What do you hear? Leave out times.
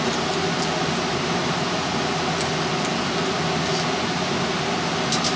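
Steady drone of a building's refrigeration cooling plant: a constant machine hum with several fixed tones that does not let up. A few faint clicks sound over it, a crow's beak pecking at food on the ledge.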